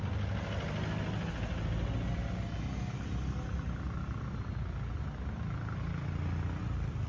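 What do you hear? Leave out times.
Motorcycles, scooters and a car riding slowly past, their engines running under a steady low rumble of street traffic.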